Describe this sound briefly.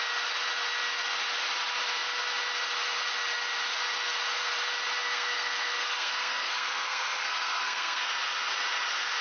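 Corded high-speed rotary tool with an abrasive pad, running with a steady whine as it scrubs the cast-iron deck surface of a Chrysler 440 big-block clean to prepare it for the cylinder heads.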